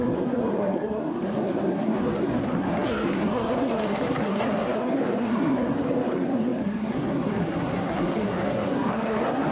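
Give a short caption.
Nemesis, a steel inverted roller coaster, with its trains running along the track past the supports: a continuous loud rumble of wheels on steel rails.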